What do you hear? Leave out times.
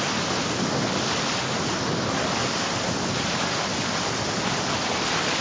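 Steady rush of wind on the microphone mixed with water rushing along the hull of a wooden runabout under way on the lake.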